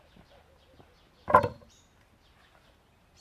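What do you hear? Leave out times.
Wood being worked by hand.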